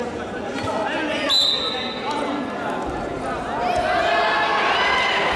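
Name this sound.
whistle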